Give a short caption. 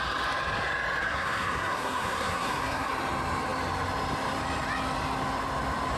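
Radio-controlled Liebherr 956 model excavator at work: a steady whine from its motors that rises and falls in pitch as the arm digs, swings and dumps dirt into a model dump truck.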